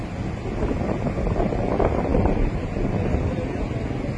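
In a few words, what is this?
wind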